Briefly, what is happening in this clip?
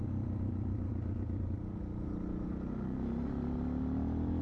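Suzuki DR650's single-cylinder four-stroke engine running while the bike is ridden, its pitch rising and falling several times as the throttle opens and closes.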